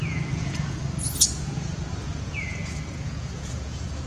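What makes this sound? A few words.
baby monkey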